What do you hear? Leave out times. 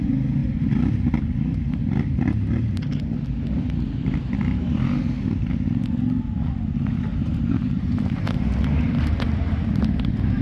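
Yamaha Ténéré 700's parallel-twin engine revving up and down as the bike is ridden over a dirt track, heard from on board.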